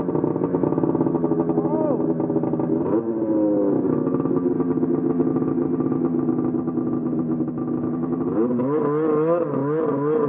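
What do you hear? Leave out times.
Vintage two-stroke snowmobile engine idling.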